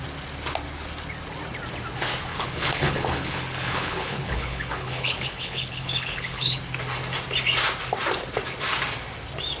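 Degus squeaking: short, high chirps in quick runs about halfway through and again near the end, over soft rustles and clicks from the paper-towel nest bedding.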